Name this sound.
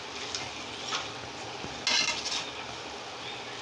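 spoon in pan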